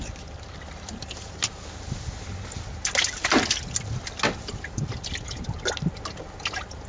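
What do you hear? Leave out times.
Water lapping and trickling against a small fishing boat's hull over a steady low hum, with scattered clicks and knocks from handling in the boat.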